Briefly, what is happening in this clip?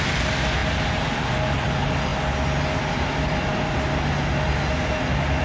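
Cessna 208B Grand Caravan's PT6A turboprop engine at takeoff power during the takeoff roll, heard at a distance: a steady whine over a low rumble.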